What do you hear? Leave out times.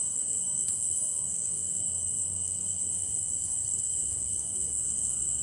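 Night insects, crickets, chirring in a continuous high-pitched drone.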